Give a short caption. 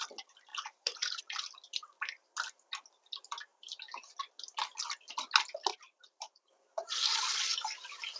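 Kitchen tap running in short bursts into a stainless steel sink, with splashing and dripping as a mud-coated salted egg is rubbed and rinsed clean by hand.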